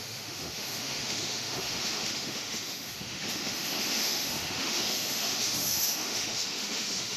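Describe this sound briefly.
Pakistan Railways passenger coaches passing at speed close by: a loud, steady rush and rattle of wheels on rail.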